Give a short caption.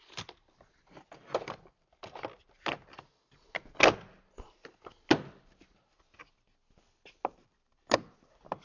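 Plastic interior trim piece of a Jeep being fitted and pressed back into its retaining clips: a string of irregular clicks, knocks and thunks, some much sharper and louder than others.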